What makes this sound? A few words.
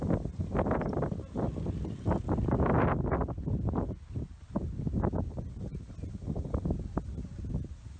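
wind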